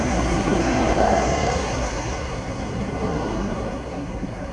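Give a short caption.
Airbus A320-216's CFM56 jet engines at takeoff thrust as the airliner lifts off and climbs away.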